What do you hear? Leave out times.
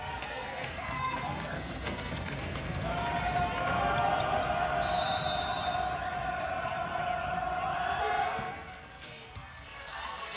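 Volleyball being played in a gymnasium.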